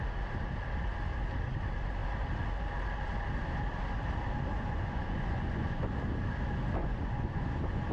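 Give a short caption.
Wind rushing over the microphone and tyre noise from a road bike descending at speed, a steady rumble with a constant hum.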